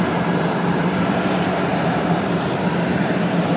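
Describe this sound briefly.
Steady cabin noise inside a slowly moving car: an even hiss over a low, constant hum, with no distinct events.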